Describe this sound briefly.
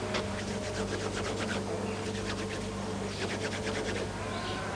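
Hands rubbing together, crushing dry plant material between the palms.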